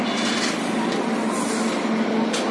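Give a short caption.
Steady highway traffic noise.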